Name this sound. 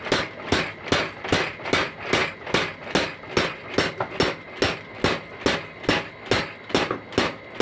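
power hammer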